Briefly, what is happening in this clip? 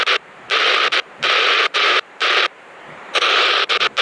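Marine VHF radio static cutting in and out in rapid, abrupt bursts as the squelch opens and closes, with no intelligible voice.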